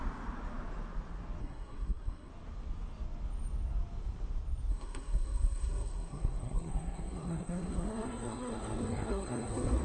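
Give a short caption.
Tram ride heard from inside the car: a steady low rumble of wheels on rails, with the electric traction motors whining in a smoothly rising pitch as the tram picks up speed.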